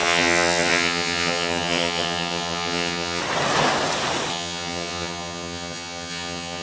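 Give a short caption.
Small sea waves breaking and washing up a sandy beach.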